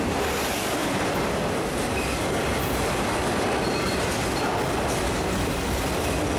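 Freight train of autorack cars rolling past close by: a steady, loud rumble and rattle of steel wheels on the rails, with a few short, faint wheel squeals.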